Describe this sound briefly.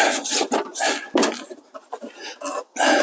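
Irregular rustling and rubbing noises, in uneven bursts, as a dented plastic front bumper softened with hot water is pushed back out by hand from behind.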